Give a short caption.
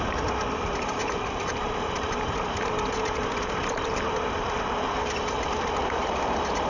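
Electric scooter in motion: small wheels rumbling and rattling over rough asphalt, with scattered sharp knocks over bumps.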